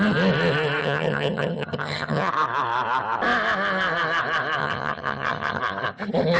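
A man laughing loudly and wildly without pause, the pitch wavering up and down, with a short break about one and a half seconds in.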